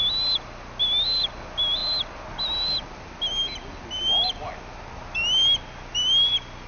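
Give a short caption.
Juvenile osprey calling.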